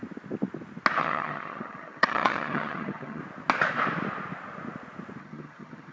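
Shotgun shots: four reports, the second and third close together, each followed by a fading echo, over steady low background noise.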